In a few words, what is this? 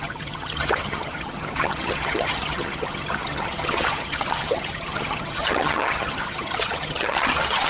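sea waves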